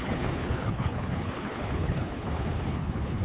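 Steady ocean surf with wind rumbling on the microphone.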